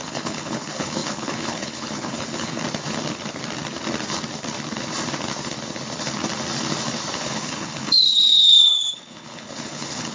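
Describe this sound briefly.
Legend Fireworks 'Passion and Fire' fountain spraying sparks with a steady hiss.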